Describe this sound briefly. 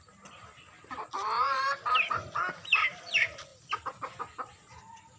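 Chickens clucking and calling.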